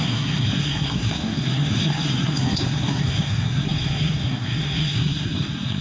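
Steady outdoor background: a low rumble with faint high chirping over it, and a single sharp click about two and a half seconds in.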